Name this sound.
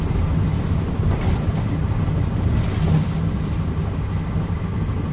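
bus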